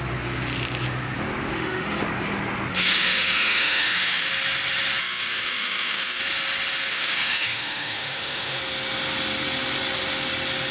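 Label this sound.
angle grinder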